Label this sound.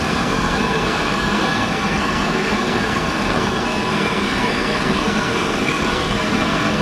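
steam locomotive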